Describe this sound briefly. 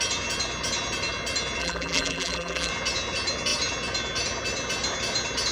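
Railroad grade-crossing bell ringing in a rapid, even series of strokes, the warning that the crossing is active and a train is approaching. Heard from inside a car stopped at the crossing.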